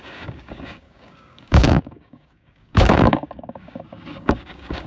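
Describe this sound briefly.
A desk being broken.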